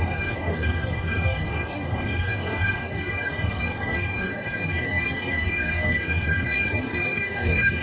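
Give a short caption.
Welsh Highland Railway narrow-gauge train running slowly, its wheel flanges squealing against the rails in a steady high-pitched multi-tone whine over the low rumble of the train.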